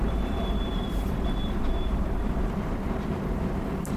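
Steady low background rumble, with a faint thin high tone heard for the first couple of seconds.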